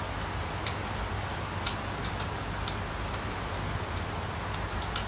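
A camera being handled in the hands: a few faint, scattered clicks, the sharpest about a second in and another about two seconds in, over a steady low room hum.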